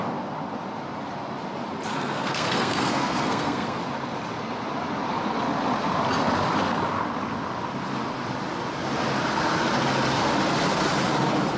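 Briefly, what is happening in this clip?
Street ambience.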